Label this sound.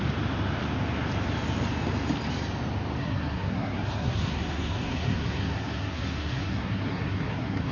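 diesel engine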